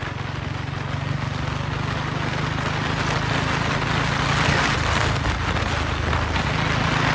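Royal Enfield 350's single-cylinder engine running while the bike is ridden, with wind rushing over the microphone. The engine note eases off a little past halfway and picks up again near the end.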